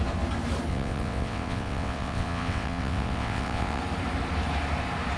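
Model train running steadily up a helix: a single locomotive hauling fifteen weighted cars and a caboose with wheel pickups, a steady hum. The train is at about the limit of what one locomotive can pull.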